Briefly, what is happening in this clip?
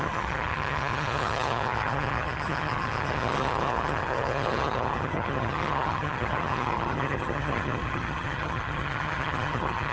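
Steady rushing noise of riding a Bluetran Lightning 72V electric scooter at speed: wind over the microphone and tyres on the road, unbroken throughout.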